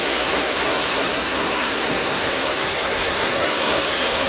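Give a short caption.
CHI Air hair dryer with a pik comb attachment running steadily at a constant level, blowing hot air through hair.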